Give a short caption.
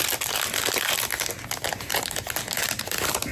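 Trading-card booster pack wrapper crinkling as it is torn open and handled.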